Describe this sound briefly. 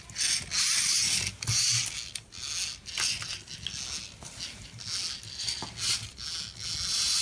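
Plastic VEX IQ robot parts rubbing, scraping and clicking as the robot is handled and turned over by hand: several irregular rustling bursts.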